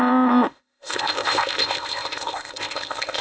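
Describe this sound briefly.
A string of different animal calls, one after another.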